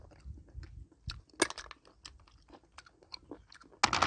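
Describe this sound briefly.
Small snail shells clicking and tapping as they are handled and picked at with a toothpick, mixed with close-up chewing.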